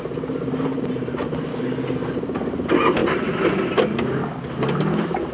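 Banger racing car's engine running at idle, heard from inside the stripped cabin, its note wavering a little in the second half, with a couple of knocks about three and four seconds in.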